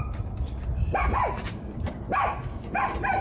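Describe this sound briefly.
A small dog, a dachshund, barking and yipping.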